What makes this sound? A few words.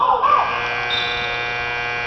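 buzzer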